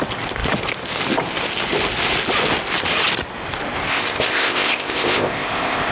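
Blue plastic tarp rustling and crinkling in irregular bursts as it is pulled out of its stuff sack. A steadier hiss takes over near the end.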